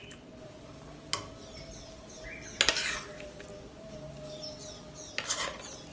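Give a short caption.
Metal spoon clinking and scraping against a glass bowl as it moves and breaks up cubes of set jelly, in irregular taps with a few sharper clinks.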